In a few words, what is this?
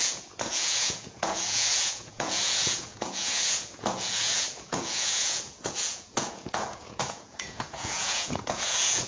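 broom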